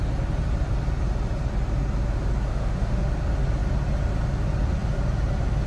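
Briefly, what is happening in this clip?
Semi truck's engine and road noise heard from inside the cab while driving on a snow-covered highway: a loud, steady drone.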